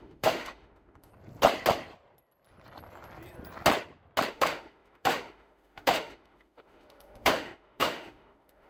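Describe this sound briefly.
Handgun fired through a practical-shooting stage.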